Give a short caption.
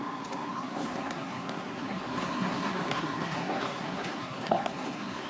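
Floured whole fish deep-frying in a fryer of hot oil.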